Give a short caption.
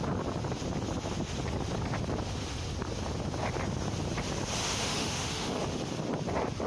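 Rough storm surf crashing and washing against a rock seawall, with strong wind buffeting the microphone. A brief burst of louder hiss comes late on as a wave breaks into spray.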